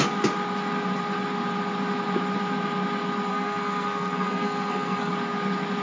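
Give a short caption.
Steady hum of an air fryer's fan running.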